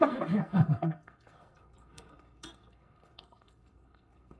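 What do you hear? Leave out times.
Table sounds of a meal: spoons, chopsticks and a ladle clicking now and then against bowls and a pot, with soft eating noises.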